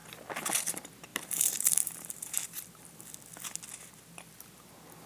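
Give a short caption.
Close-miked eating.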